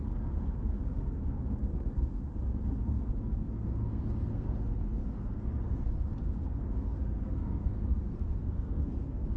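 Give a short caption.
Steady low road and engine rumble heard inside the cabin of a 2020 Mercedes-Benz CLA cruising on the highway.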